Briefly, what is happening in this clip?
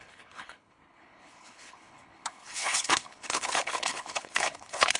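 Steel dagger stabbing and slashing through a full plastic drink bottle: a long run of sharp cracks and crunching as the plastic crumples and tears, with juice spraying.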